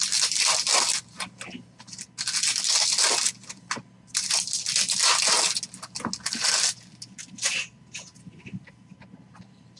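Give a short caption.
Foil trading-card pack wrappers being torn open and crinkled by hand.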